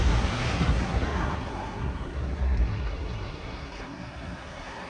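Water coaster boat splashing down into the flume and surging through the water channel: a loud rush of churning water that fades gradually as the boat slows.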